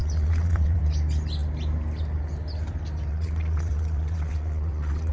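Small aviary birds giving short, high chirps, scattered through the first half and once more around two and a half seconds in, over a steady low rumble.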